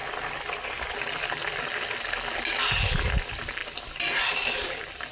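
A thin fish curry bubbling at a boil in a metal pan. A steel ladle stirs it and clinks sharply against the pan twice, about two and a half and four seconds in.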